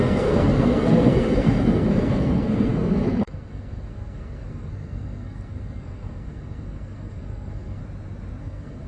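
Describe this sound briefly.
A train moving along a platform: steel wheels squealing on the rails over a heavy rumble, with a whine that rises in pitch.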